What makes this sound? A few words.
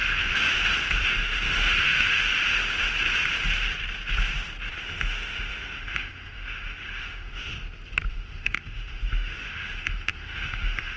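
ATV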